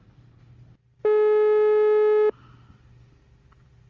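Telephone ringback tone on the caller's line: one steady buzzing tone about a second and a quarter long, the called phone ringing once, with faint line hiss before and after.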